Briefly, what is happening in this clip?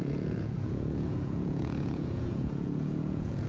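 Quad bike (ATV) engines running under throttle on a rough dirt trail, their pitch rising and falling as the riders speed up and slow down, with clattering knocks from the machines jolting over bumps.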